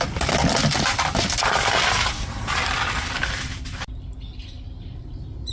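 Crackling, scraping rustle of dry fallen leaves and plastic dishes being pushed along pavement with a long-handled grabber, lasting about four seconds; then a quieter outdoor background with a brief bird chirp.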